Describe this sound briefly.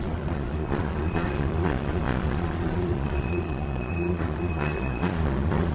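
Empty coal hopper cars rolling past: a steady rumble of steel wheels on rail, with irregular clicks as the wheels cross rail joints.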